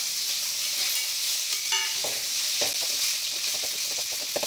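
Chopped onions sizzling steadily in hot oil in a steel kadai, with a steel ladle scraping and clinking against the pan several times as they are stirred.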